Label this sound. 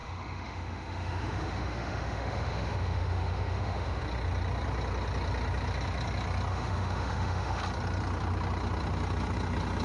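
bus engine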